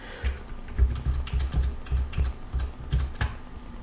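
A computer keyboard's keys pressed in a quick run of about a dozen clicks, each with a low thud, stopping about half a second before the end.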